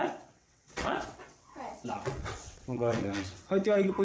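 Voices talking in short, broken phrases with brief pauses between them.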